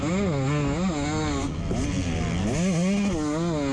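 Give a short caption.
2023 KTM 250 SX single-cylinder two-stroke engine revving hard under full throttle.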